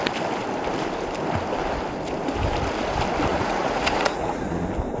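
Steady rush of river water, with the splashing of a swimmer's front-crawl strokes.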